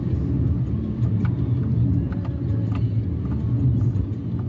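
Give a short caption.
Car driving at steady speed, heard from inside the cabin: a continuous low engine and road rumble.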